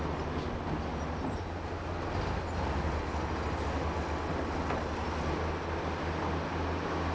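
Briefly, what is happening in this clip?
Crawler bulldozer's diesel engine running hard as the blade pushes a pile of soil and rock.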